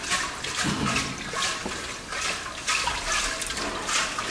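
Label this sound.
breathing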